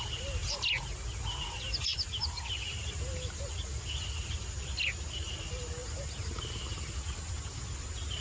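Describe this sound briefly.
Night chorus of small animals calling at the waterhole.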